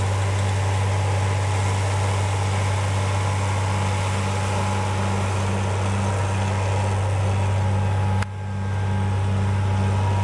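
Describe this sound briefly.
White 2-135 Field Boss tractor's V8 diesel engine running steadily at an even speed as the tractor drives, with a brief dip in level late on.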